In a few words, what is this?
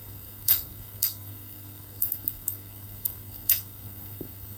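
lock pick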